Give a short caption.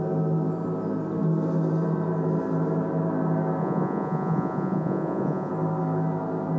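A gong sounding continuously in a dense, steady wash of many overlapping tones, with no separate strikes standing out.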